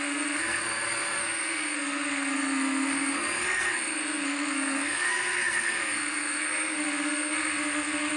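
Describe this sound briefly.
FPV quadcopter's electric motors and propellers whining up close.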